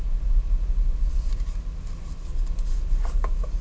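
Steady low hum underneath faint rustling of leather and small handling noises, with a few light clicks about three seconds in, as a small fixed-blade knife is handled and drawn from its molded leather sheath.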